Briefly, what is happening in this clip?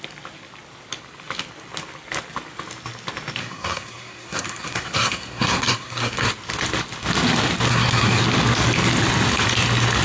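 Batter-coated prawns deep-frying in hot oil.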